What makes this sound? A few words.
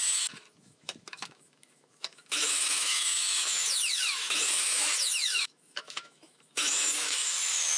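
miter saw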